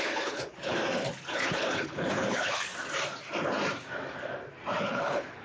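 Someone wading through knee-deep water in a rock pool, sloshing and splashing in a series of surges about once a second.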